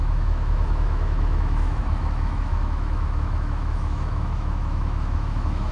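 Steady low rumble of a running vehicle, even throughout with no clear change.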